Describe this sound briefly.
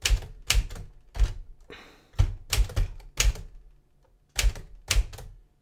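Smith-Corona Silent-Super manual typewriter being typed on.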